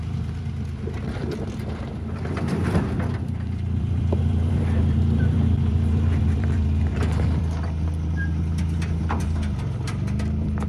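Supercharged engine of a Nissan D21 pickup built on a Pathfinder chassis, running at low revs while crawling over a rocky dirt embankment, with gravel and stones clicking and crunching under the tyres. The engine note shifts pitch a couple of times near the end.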